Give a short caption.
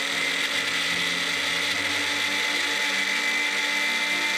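Magic Bullet personal blender running with a steady whine as it purées chopped onion, cilantro and green chilies.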